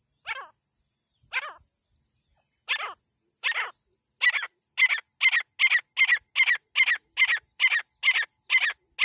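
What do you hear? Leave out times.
Female francolin calling.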